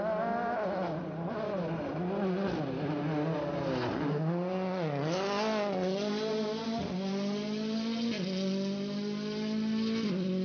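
Rally car engine passing at speed. The revs rise and fall in quick lifts, then dip sharply about four seconds in as the car slows for the corner. It is loudest as the car goes by, then climbs steadily in pitch, with brief drops at gear changes, as it accelerates away.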